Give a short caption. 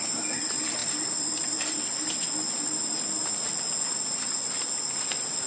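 Steady high-pitched drone of insects, two unbroken tones.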